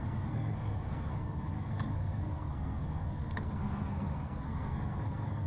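Boat motor idling with a steady low hum, with a couple of faint light clicks over it.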